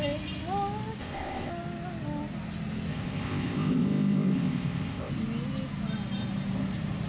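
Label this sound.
traffic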